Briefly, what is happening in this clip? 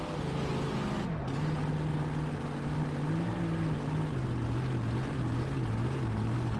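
Supercharged, fuel-injected 427 Chevy big-block V8 in a V-drive race boat running hard at steady high revs, heard close from on board.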